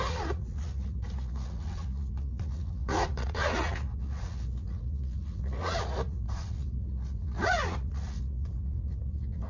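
Zipper on a fabric cosmetic pouch being run open and shut in about five short zips a couple of seconds apart, each with a gliding pitch.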